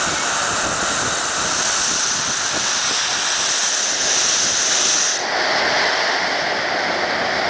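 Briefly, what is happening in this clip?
Typhoon-force wind and heavy driving rain: a loud, steady rush of noise that shifts in tone a couple of times.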